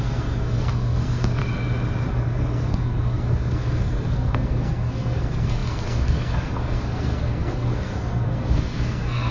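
Steady low hum under faint background noise, with a few light clicks.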